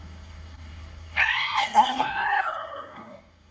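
A loud, high-pitched wailing cry about two seconds long, starting a little before halfway: it rises, dips, holds level, then slides down and trails off.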